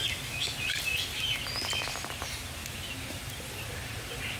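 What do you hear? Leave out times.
Eggs being cracked on the rim of a bowl.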